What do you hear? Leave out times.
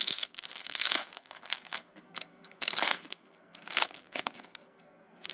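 Foil wrapper of a Pokémon trading card booster pack being torn open and crinkled by hand, in irregular bursts of crackling with short pauses between them.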